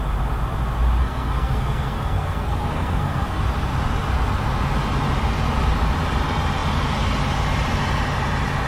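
Fairly heavy urban road traffic heard close to the road: a continuous rumble of passing vehicles. A higher hiss builds through the middle and eases near the end.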